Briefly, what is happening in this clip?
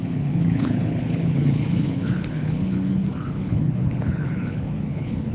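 Outdoor urban ambience dominated by a steady low motor hum, like nearby road traffic.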